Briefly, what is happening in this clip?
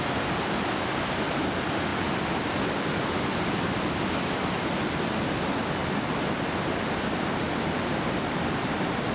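River in spate, swollen by autumn rains, rushing in whitewater through a rocky channel and pouring over a small concrete weir: a steady, unbroken rush of water.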